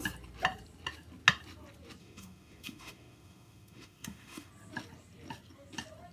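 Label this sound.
cutlery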